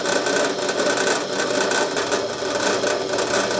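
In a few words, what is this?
file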